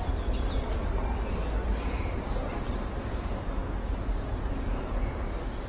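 Outdoor city ambience: a steady low rumble under a hiss, with faint high bird chirps, a few about half a second in and more later.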